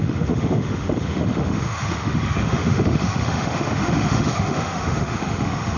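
Boeing 737 airliner's twin jet engines at takeoff thrust during the takeoff roll: a steady, loud, deep rumble with a hiss above it.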